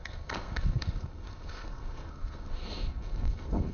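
Hoofbeats of horses moving on soft arena dirt: a run of short, uneven knocks over a low rumble on the microphone.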